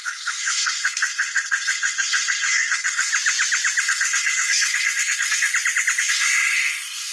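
Male great antshrike singing: a long series of short hooting notes that speeds up and rises slightly in pitch, ending about six and a half seconds in with a rough, nasal snarl.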